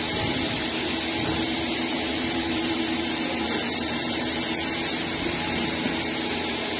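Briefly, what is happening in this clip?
Steady mechanical hum and hiss of milking-parlor machinery running, with a few steady low tones.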